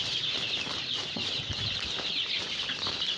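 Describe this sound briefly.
A brooder full of young Joper chicks peeping continuously, many high, short chirps overlapping into a steady chatter.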